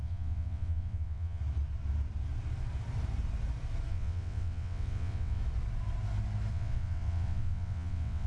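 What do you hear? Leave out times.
1988 Ford Mustang GT's 302 (5.0 L) small-block V8 idling with a deep, steady exhaust note through Mac Pro dump mufflers.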